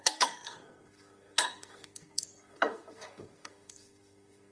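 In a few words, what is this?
bolt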